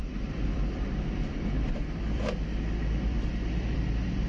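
Engine and road noise of a Honda Civic Wonder heard from inside the cabin while driving, a steady low rumble. A single short click comes about halfway through.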